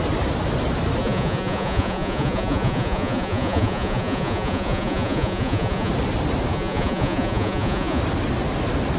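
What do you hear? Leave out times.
Sogi Falls in flood, swollen by heavy rain: a loud, steady rush of water pouring over the rocks and through the rapids.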